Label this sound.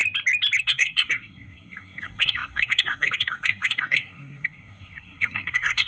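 bulbul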